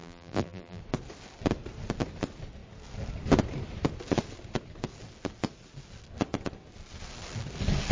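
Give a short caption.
Fireworks going off in a rapid, irregular barrage of sharp bangs and crackles.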